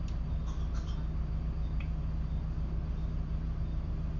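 Double-decker bus engine idling while the bus stands still: a steady low hum heard from the top deck, with a few faint sharp clicks.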